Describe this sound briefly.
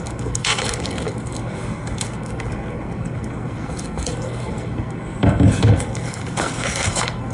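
Scattered kitchen handling noises as chocolate cream is spread on a sponge cake.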